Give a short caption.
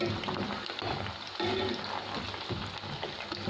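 Marinated chicken pieces deep-frying in hot oil on medium heat, a steady sizzling hiss. A wire skimmer scrapes and clicks in the pan as the pieces are turned.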